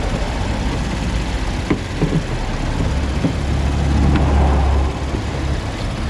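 A car engine idling steadily; its low rumble swells for a second or so about three and a half seconds in. A few light plastic clicks come from the headlight housing being handled.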